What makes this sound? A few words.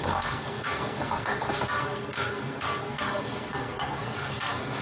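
stir-frying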